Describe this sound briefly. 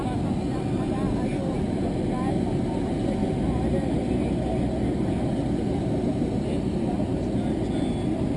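Steady jet aircraft noise on an airport apron: a low rumble with a thin, even whine, and crowd chatter underneath.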